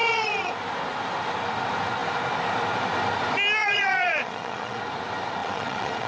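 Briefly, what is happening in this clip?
A football commentator calling a goal in excited bursts over the steady noise of a stadium crowd.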